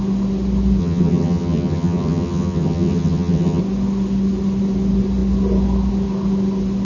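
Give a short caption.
A steady low hum with one constant tone and a fainter one above it, unchanging throughout; the paint pouring makes no distinct sound.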